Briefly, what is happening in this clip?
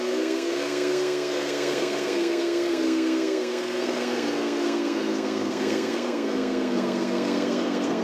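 Simulated tank engine sound from a Heng Long TK7.0 sound unit in a 1/16 RC Leopard 2 A6, played through the model's small speaker.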